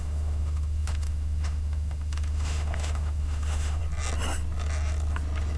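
A small screwdriver driving a tiny screw into a plastic model kit part: faint scratching and small clicks of the driver tip and screw against the plastic, over a steady low hum.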